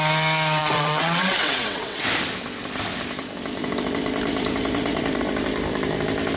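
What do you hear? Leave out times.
Chainsaw cutting jackfruit tree branches: three stretches at full throttle, its pitch dipping and wavering under load, falling back to a lower, quieter run between cuts.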